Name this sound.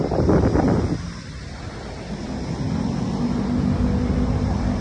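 wind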